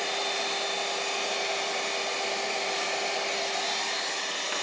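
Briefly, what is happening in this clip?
Handheld vacuum running steadily with a steady whine while cleaning coffee grounds out of an espresso grinder's burr chamber.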